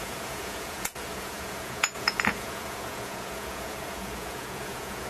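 Shimeji mushrooms in sauce sizzling steadily in a stainless steel pan, with a single click about a second in and a few sharp clinks about halfway through.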